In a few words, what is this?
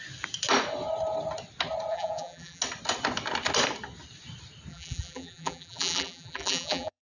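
dove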